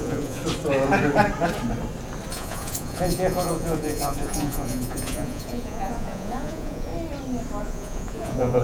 Buzludzha, Bulgaria, Backside - Echos at the Backside of Buzludzha
On the windy top of the mountain, where the socialist party of Bulgaria let built Buzludzha, there is a quiet place on the back of the building, where the echoes of the voices of the visitors, that are passing by, are caught.